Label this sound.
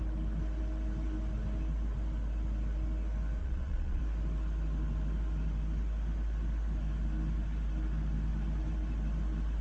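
engine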